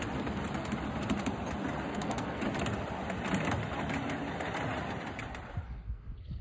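Miniature railway train with passenger cars rolling past close by, with steady running noise and irregular rattles and clicks from the wheels on the track. The sound drops away sharply about six seconds in.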